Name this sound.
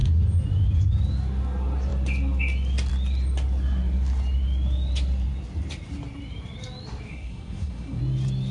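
chirping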